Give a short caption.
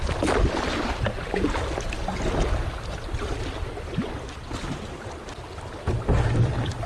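Kayak moving through a shallow, rocky river riffle: water rushing and gurgling over stones.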